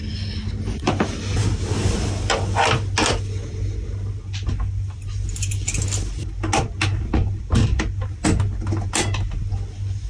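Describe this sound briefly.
Scattered clicks, knocks and rattles of a sleeping capsule's louvred door being handled and shut.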